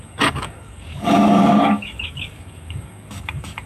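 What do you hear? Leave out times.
Handling of a homemade marble toy gun's pipe barrel: a few sharp clicks and knocks.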